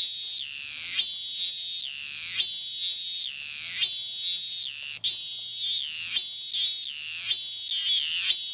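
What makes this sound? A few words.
cicada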